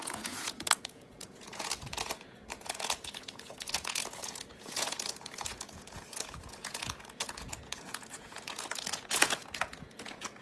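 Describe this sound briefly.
Heroclix foil booster pack crinkling and crackling in the hands as it is torn open, in a steady run of irregular sharp crackles.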